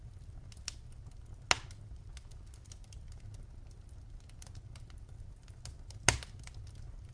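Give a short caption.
Wood fire crackling, with scattered sharp pops.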